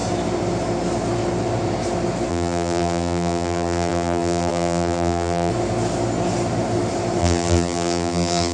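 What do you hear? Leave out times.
Interior of an MTR M-Train electric multiple unit.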